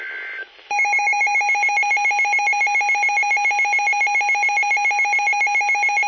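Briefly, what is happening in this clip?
Weather radio sounding an Emergency Alert System alert: three short bursts of the SAME header's warbling two-note data tones.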